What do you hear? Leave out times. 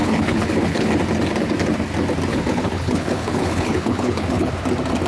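Heavy rain in a storm: a dense, steady patter of drops.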